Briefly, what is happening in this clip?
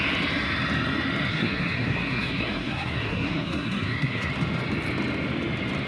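Model freight train running on the layout track.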